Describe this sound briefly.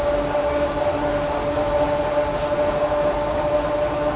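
ER2 electric multiple unit heard from inside the carriage while running at speed: a steady rumble with an even two-tone hum held throughout.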